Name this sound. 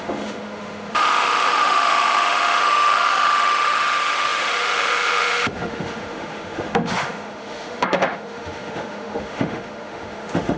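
jigsaw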